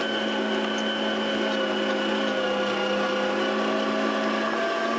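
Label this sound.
meat grinder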